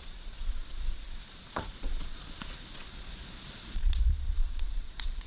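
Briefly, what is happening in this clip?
Dry branches being handled and sorted.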